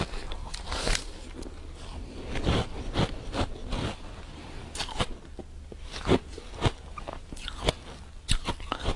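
Close-up eating of frozen ice: repeated sharp bites and crunching chews, irregular crackling crunches one after another.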